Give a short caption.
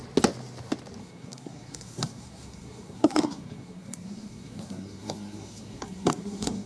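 Shrink-wrapped cardboard boxes of baseball cards being handled and set down, a series of sharp taps and knocks at irregular intervals over a steady low hum.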